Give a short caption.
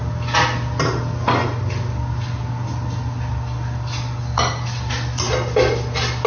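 A pan and metal utensils clinking and clattering as food is served: a few separate clinks.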